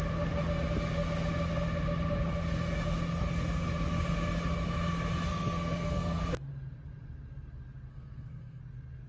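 Steady, loud rumble and whine of a Canadian National freight train's diesel locomotives, heard from a car pacing alongside, mixed with wind and road noise. It cuts off suddenly about two-thirds of the way through, leaving a quieter, steady hum inside the car.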